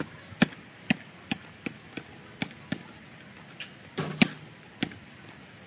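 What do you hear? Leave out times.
A basketball bouncing on a paved driveway.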